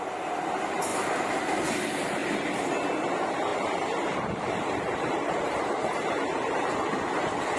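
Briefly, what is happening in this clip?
Express train hauled by a WAP-4 electric locomotive running through a station at high speed without stopping.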